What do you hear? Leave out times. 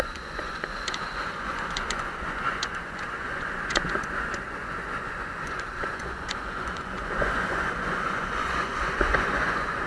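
Steady wind noise on the microphone and tyre hiss of a bicycle rolling along an asphalt road, with scattered sharp ticks and rattles from the bike.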